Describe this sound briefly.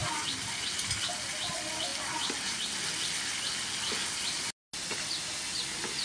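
Sea snail and vegetable stir-fry sizzling in a frying pan as sauce is poured in and stirred with a wooden spatula.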